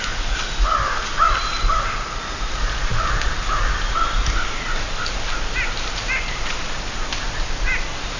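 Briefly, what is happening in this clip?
Crows cawing: a run of harsh calls.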